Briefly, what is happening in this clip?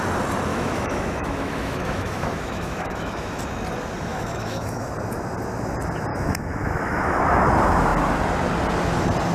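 City street traffic: cars passing and streetcars running on their rails.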